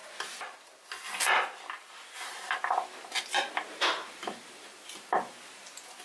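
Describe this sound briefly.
Kitchen work on a wooden surface.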